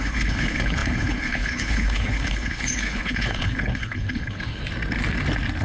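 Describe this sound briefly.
Mountain bike rolling along a dirt singletrack, recorded from a camera mounted on the bike: a steady low rumble of tyres and ride noise, with a few sharp clicks and rattles from the bike.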